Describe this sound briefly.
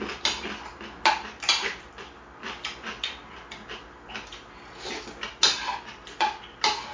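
A metal spoon clinking and scraping against a ceramic soup bowl and a plastic container of cubed radish kimchi, in scattered irregular taps, with sipping and chewing between them.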